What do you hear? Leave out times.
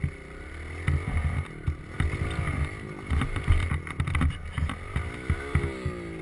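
Kawasaki KLX110 dirt bike's small single-cylinder four-stroke engine revving up and falling back again and again as it is ridden over bumps, with sharp knocks and rattles now and then.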